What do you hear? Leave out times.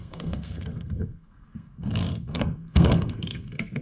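Irregular metallic clicks and clunks of a hand tool turning a cube-type caliper piston tool, unscrewing a Honda rear brake caliper piston counterclockwise out of its bore.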